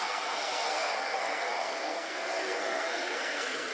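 Steady outdoor background hiss, with no distinct call or event.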